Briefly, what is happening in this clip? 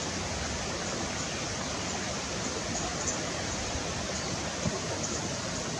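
A steady rushing hiss of outdoor ambience, with a few faint, short, high chirps now and then.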